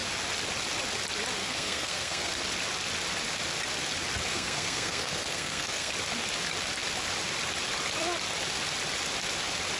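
Steady rain falling, a soft even hiss with scattered light drips and taps.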